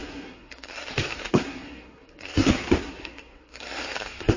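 A 30-shot consumer firework cake (Dream Weaver) firing: loud, sharp bangs about once a second, some in quick pairs, each followed by a fading crackling hiss as the shells burst.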